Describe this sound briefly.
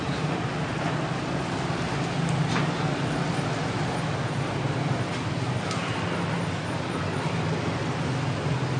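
Steady low rumble with a constant hum under it, like engine or traffic noise.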